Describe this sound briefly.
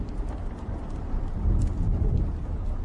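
Wood fire burning in a fireplace: a low rumble of flames with scattered sharp crackles and pops from the burning logs.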